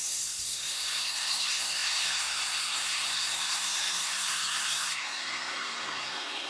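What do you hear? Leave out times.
Milwaukee corded angle grinder with a sanding disc grinding the steel edge of a Craftsman sharpshooter spade to sharpen it. The grinder starts up at the outset and runs steadily, its whine dropping in pitch each time the disc is pressed onto the blade and rising again when it is lifted off, several times over.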